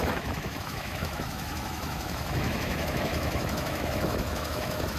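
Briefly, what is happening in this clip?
Gleaner S98 combine harvesting wheat: its engine and threshing run with a steady rushing noise, heard from out in the field.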